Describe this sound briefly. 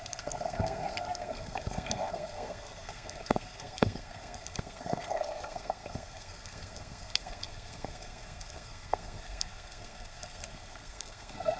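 Underwater sound through an action-camera housing.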